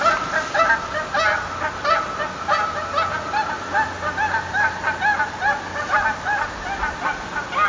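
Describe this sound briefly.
A flock of geese honking: many short, rising-and-falling calls overlapping without a break, faint.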